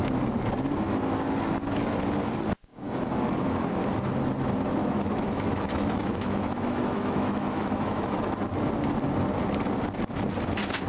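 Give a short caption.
Car engine driven hard in a hillclimb run, heard from inside the cabin with wind and road noise, running loud and continuous.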